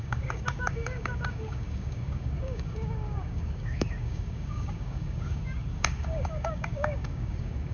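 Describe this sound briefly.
A woman's short, high-pitched encouraging calls to a puppy, with a few bursts of quick clicking noises, over a steady low outdoor rumble.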